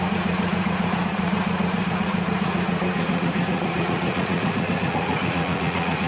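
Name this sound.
motorcycle engine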